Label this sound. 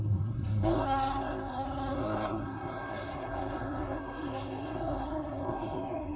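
train horn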